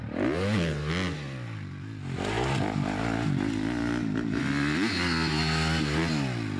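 Dirt bike engine revving up and down as the bike is ridden, with the throttle opened and closed several times. The pitch climbs about half a second in and again around five seconds in, then falls away near the end.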